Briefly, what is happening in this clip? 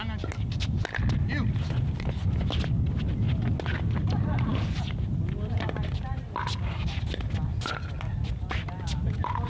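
Pickleball paddles striking a plastic ball in rallies: sharp pops at irregular intervals, over low wind rumble on the microphone.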